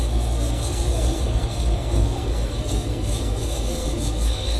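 A tissue rubbed back and forth over a phone's exposed frame and battery, wiping off oil, in irregular scratchy strokes over a steady low hum.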